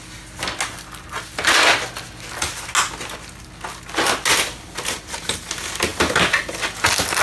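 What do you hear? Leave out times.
Cardboard box being opened and handled by hand: short, irregular bursts of cardboard scraping and rustling as the box is turned and its flap worked open.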